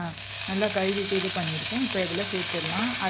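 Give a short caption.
Fresh gongura (sorrel) leaves hitting hot oil in a non-stick pan and frying.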